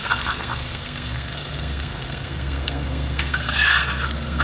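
Metal spatula scraping and stirring fried spice paste around a wok, with light sizzling; one louder scrape about four seconds in.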